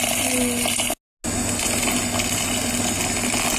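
Hot water pouring from a jug into a steel pot of spinach soup, splashing steadily into the liquid. The sound cuts out completely for a moment just over a second in.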